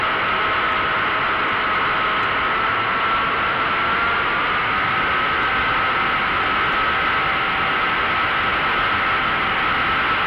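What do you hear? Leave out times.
RC model airplane's motor and propeller, heard up close from the onboard camera: a loud, steady whine over rushing air.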